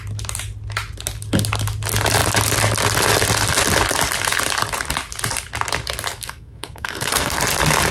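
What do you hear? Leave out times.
Clear plastic packaging around small bags of diamond painting drills crinkling as it is handled and turned over.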